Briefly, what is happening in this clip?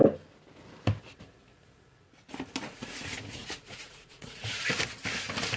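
Paper record inner sleeve and cardboard LP jacket being handled, rustling and crinkling in stretches.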